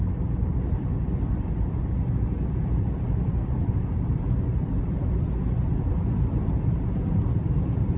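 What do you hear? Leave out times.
A car driving at a steady pace: continuous low rumble of tyres on the road and engine, with no change in speed.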